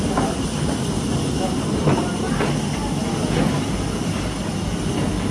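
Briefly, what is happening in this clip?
Small amusement-park ride train running along its narrow track: a steady rumble with scattered clicks and knocks from the wheels and cars.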